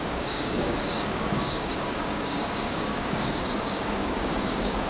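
An Edding felt-tip marker drawing on paper: about six short scratchy strokes, roughly one a second.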